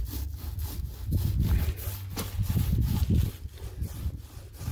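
Small paint roller worked back and forth against a boat's hull, laying on wet primer: a quick, rhythmic rubbing, stroke after stroke, over a low rumble.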